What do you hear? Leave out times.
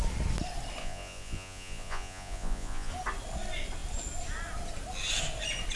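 Birds calling repeatedly over a low outdoor rumble.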